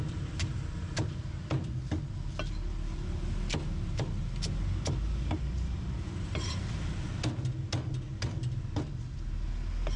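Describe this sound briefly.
Meat cleaver chopping through a crispy-skinned roast pork leg onto a thick wooden block.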